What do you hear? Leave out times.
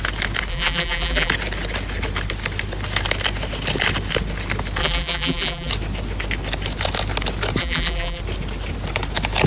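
Two guinea pigs biting, tearing and chewing crisp lettuce leaves: rapid, irregular crunching clicks.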